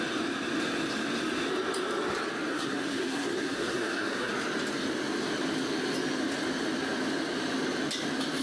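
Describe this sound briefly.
Steady roar of a commercial kitchen's wok range.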